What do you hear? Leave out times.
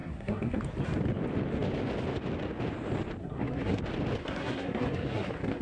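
Loud wind buffeting the camera microphone, with faint voices of people around the pitch underneath.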